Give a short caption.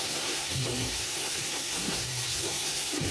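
Ginger-garlic paste and masala sizzling in hot oil in a pot while being stirred with a spatula, a steady frying hiss.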